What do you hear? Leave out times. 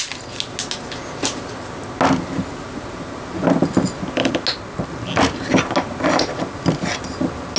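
Hands handling packing material and a glass perfume bottle.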